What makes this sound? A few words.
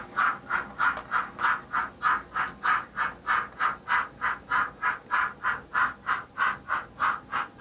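model locomotive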